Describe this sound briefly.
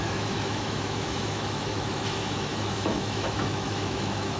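Finger-jointing machine for wood rods running with a steady motor hum. A few sharp knocks come as the rods are handled and clamped.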